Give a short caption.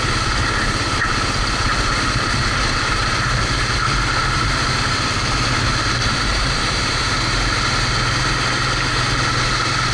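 Suzuki Thunder 125's single-cylinder four-stroke engine running steadily as the motorcycle rolls slowly down a rough dirt track.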